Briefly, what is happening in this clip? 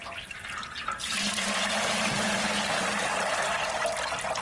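Running water splashing hard.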